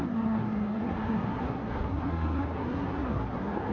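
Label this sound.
car engine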